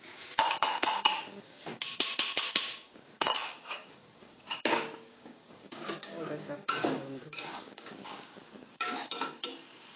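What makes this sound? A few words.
spatula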